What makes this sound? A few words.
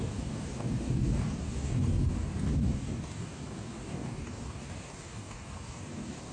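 thunder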